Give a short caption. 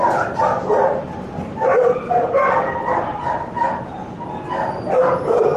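Shelter dogs barking over one another in a kennel block, with yips and a few drawn-out howls that bend up and down in pitch.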